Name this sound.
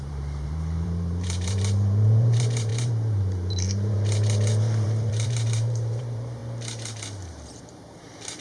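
camera shutter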